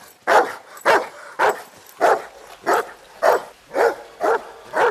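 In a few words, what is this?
dog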